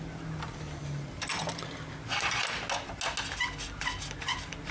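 Plastic-and-metal clicking of an Irwin Quick-Grip bar clamp being worked by hand: a clatter of knocks, loudest a little past the middle, then a run of light clicks about three a second as the trigger is squeezed.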